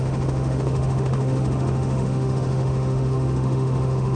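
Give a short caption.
Light helicopter's engine and rotor running steadily, heard from inside the cabin as a loud, even low drone.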